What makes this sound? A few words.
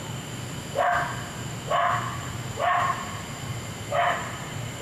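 dog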